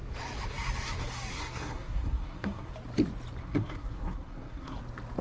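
Wind rumbling on the microphone, with scattered small clicks and a brief hiss about half a second in.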